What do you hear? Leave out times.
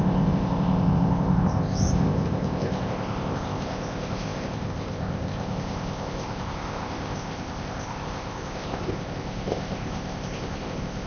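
Small motorboat's engine droning as the boat passes across the river.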